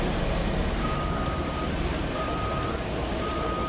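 A vehicle's reversing beeper sounds three times at an even pace, beginning about a second in, over a steady rumble of machinery and hiss.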